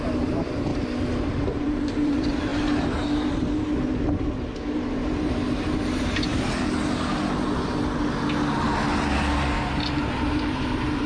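Motorbike engine running at a steady cruise with a constant drone, under heavy wind and road rumble on the microphone.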